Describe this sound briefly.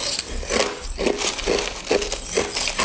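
Ice crunched between the teeth close to the microphone in quick, irregular bites.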